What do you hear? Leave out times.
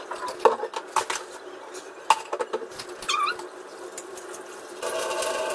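Dishes and utensils clinking and clattering as they are washed.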